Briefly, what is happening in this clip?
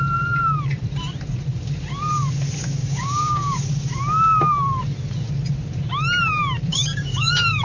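Very young kittens mewing.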